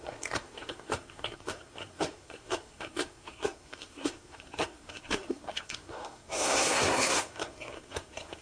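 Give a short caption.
Close-miked slurping and chewing of spicy seafood jjamppong instant ramen noodles.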